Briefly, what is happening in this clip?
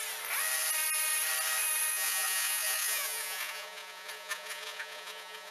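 Petrol rail cutting saw with an abrasive disc cutting through a steel rail: the two-stroke engine's note sags and rises as the disc bites, over a grinding hiss.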